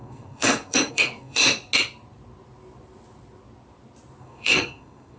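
Spoon clinking against a bowl while scooping minced-meat filling: five quick clinks in the first two seconds, then one more about four and a half seconds in.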